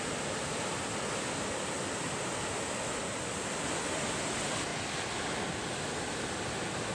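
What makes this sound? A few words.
ocean surf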